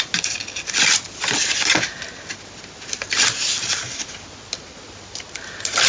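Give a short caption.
Card stock and ribbon being handled.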